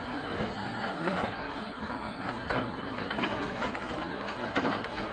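Electric locomotive rolling slowly past on yard track: a steady running rumble broken by irregular clicks and knocks from the wheels on the rails.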